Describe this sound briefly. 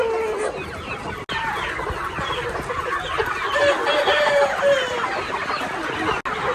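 A flock of chickens clucking.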